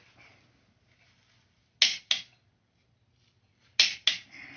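Click-type torque wrench set to 110 lb-ft breaking over on a Ford 352 FE cylinder head bolt: two sharp double clicks about two seconds apart, the sign that each bolt has reached torque.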